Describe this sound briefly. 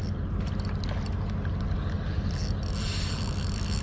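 Daiwa BG2000 spinning reel being cranked on a lure retrieve, its gears whirring, over steady wind rumble on the microphone.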